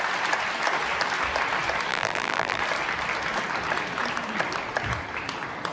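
Audience applauding between points in a table tennis match, a dense patter of clapping that fades away near the end.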